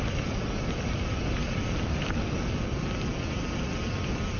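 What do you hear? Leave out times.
Wind buffeting an action camera's microphone while riding a mountain bike at speed: a steady, loud rumble.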